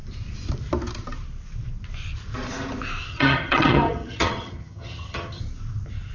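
Light knocks and rubbing of a long rolling pin and small hands working dough on a round floured wooden board. A brief voice, the loudest sound, calls out about three and a half seconds in.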